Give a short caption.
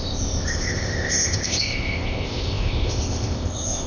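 Several birds singing and calling at once, a steady run of short chirps and trills.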